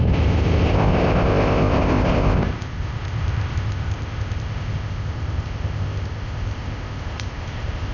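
Strong wind buffeting the microphone, cutting off suddenly about a third of the way in. Then a small wood campfire burning in a fire pit: a quiet low rumble with a few sharp crackles near the end.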